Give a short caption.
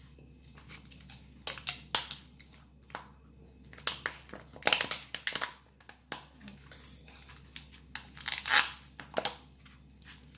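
Irregular crunching and crinkling as a plastic spoon stirs and scrapes through shaved ice in a plastic cup of halo-halo.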